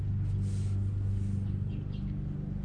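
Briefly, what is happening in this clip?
Engine oil trickling in a thin stream from a motorcycle's drain-plug hole into a plastic drain pan, under a steady low hum.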